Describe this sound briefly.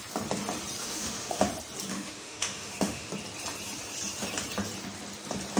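Chicken curry being stir-fried with a wooden spatula in an enamel pot: a faint sizzle, with scattered scrapes and knocks of the spatula against the pot. This is the frying-down (bhuna) stage, with the ghee already separated from the masala.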